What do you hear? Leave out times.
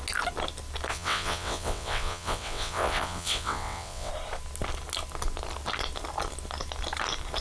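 Close-miked chewing of chewy mitarashi dango, glutinous rice-flour dumplings in a sticky soy glaze: a dense, irregular run of wet mouth clicks and smacks, with a low steady hum underneath.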